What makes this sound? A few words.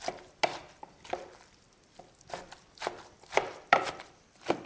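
mortar and pestle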